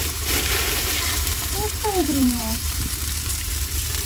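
Sausages and chicken-heart skewers sizzling on a wire grill grate over hot embers, a steady frying hiss. A brief falling tone sounds about two seconds in.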